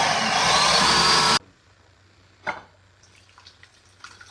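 Ninja Professional 1500-watt blender running on a load of tomatillo and jalapeño salsa, its motor whine rising and getting louder about a second in, then cutting off suddenly after about a second and a half. A single knock follows a second later.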